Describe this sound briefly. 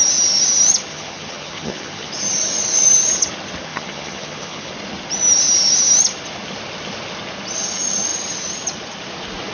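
Northern hawk owl fledglings giving begging calls.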